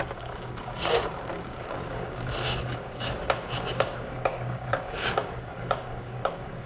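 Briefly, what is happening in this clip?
Redcat Ascent RC rock crawler creeping over rocks: irregular scrapes, clicks and knocks of tyres and chassis on stone.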